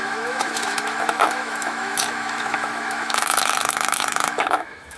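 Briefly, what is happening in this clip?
Rubber spatula slapping the back of a halved pomegranate held over a mixing bowl, repeated irregular smacks that knock the seeds loose into the bowl.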